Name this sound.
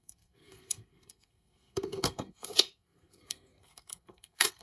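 camera handling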